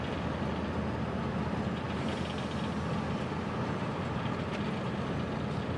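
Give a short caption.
Asphalt paving machinery running steadily: the diesel engines of a paver and a small road roller.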